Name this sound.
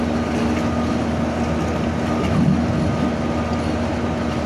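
construction machinery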